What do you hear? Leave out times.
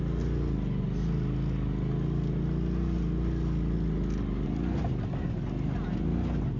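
Side-by-side UTV engine running steadily at low revs while crawling over rocks, its pitch rising and falling a little with the throttle.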